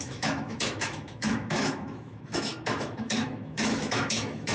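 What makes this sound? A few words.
hand tool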